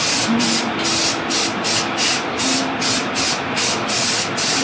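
Aerosol can of Rust-Oleum Professional gloss black spray paint hissing in rapid, even bursts, about four a second, as it is sprayed onto a Dana 44 rear axle.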